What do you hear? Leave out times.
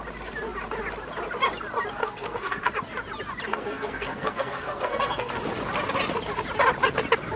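A large flock of free-range native village chickens clucking and chattering continuously, many birds calling over one another, with scattered louder squawks.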